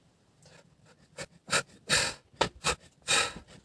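A man's short, hard breaths, sharp puffs and gasps about two a second, starting about one and a half seconds in, as he strains through barbell bench-press reps.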